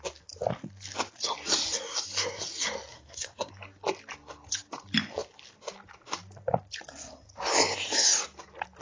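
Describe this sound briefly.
Close-miked eating sounds of a Korean meal of kimchi stew.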